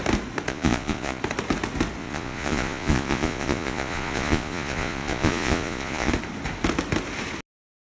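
A fireworks stall's stock of hundreds of fireworks accidentally set off all at once: a rapid, continuous barrage of bangs and crackles, which stops abruptly near the end.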